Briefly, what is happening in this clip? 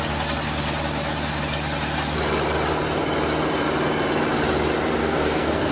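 Farm tractor's diesel engine running steadily under load while driving a rotary tiller through the soil.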